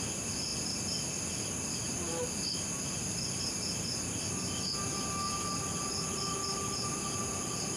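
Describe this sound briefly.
Night chorus of crickets and other insects: a steady high-pitched buzz with irregular chirping on top.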